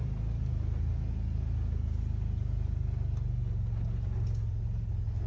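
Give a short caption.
Side-by-side utility vehicle driving along a dirt trail, heard from inside the cab: its engine and drivetrain make a loud, steady low rumble.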